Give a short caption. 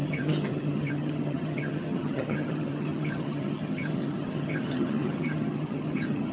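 Cabin noise inside a moving highway bus: a steady rumble of engine and road.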